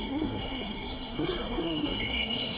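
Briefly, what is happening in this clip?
Passenger train rolling into the station, wheels squealing as it brakes.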